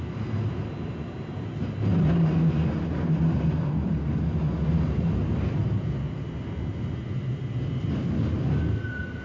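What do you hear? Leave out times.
Light-rail car running along the track, heard from inside the car.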